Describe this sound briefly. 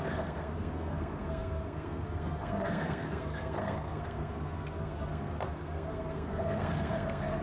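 Table-mounted sewing machine stitching a velvet lace patch onto a kameez neckline: a steady motor hum runs throughout.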